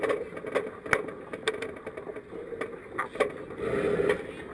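Steady rush of water and wind on a small racing sailboat under way, with scattered knocks, clicks and scrapes from the deck gear and crew close to the on-board camera.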